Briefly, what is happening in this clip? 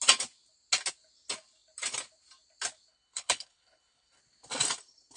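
Irregular short crunching and rustling sounds that come in clusters with pauses between them. Behind them is a steady high-pitched drone of insects.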